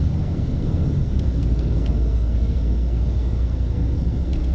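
Steady low rumble of a tour bus driving, engine and road noise heard from inside the cabin.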